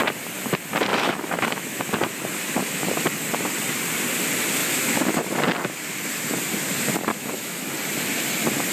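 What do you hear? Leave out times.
Floodwater pouring over Scrivener Dam's fish-belly flap gates into the Molonglo River, a steady heavy roar of falling water.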